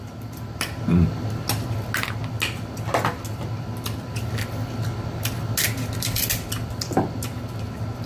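Crab shell cracking and snapping as meat is picked out of the legs: irregular sharp clicks and cracks, a few at a time.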